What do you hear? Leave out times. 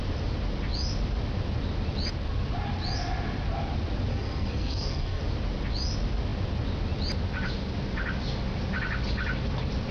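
Birds calling.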